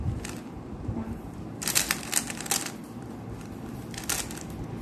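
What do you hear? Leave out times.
A 3x3 Rubik's cube being turned by hand: irregular plastic clicks and clacks as its layers snap round.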